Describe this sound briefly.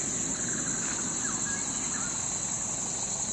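Insects keep up a steady, high-pitched drone.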